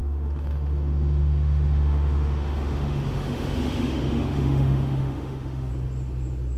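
Rustling and rubbing of the phone brushing against a kitten's fur, over a loud, steady low rumble; the noise swells in the middle and fades near the end.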